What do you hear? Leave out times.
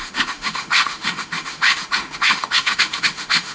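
Wooden stylus scratching the black coating off a scratch-art card in quick back-and-forth strokes.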